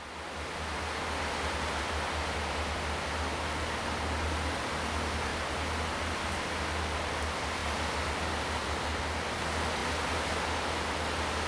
蛤板灣, Hsiao Liouciou Island - At the beach
Sound of the waves, At the beach
Zoom H2n MS +XY